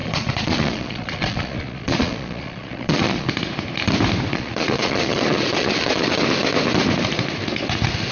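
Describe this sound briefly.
Aerial fireworks display: a dense, unbroken run of bangs and crackling from shells bursting overhead.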